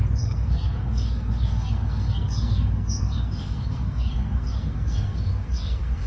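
A steady series of short, high chirps, each falling in pitch, about three or four a second, over a low rumble.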